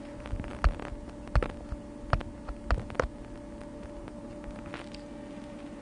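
A steady low hum, with about half a dozen knocks and bumps between a half and three and a half seconds in from a handheld camera and the paper sheets being handled.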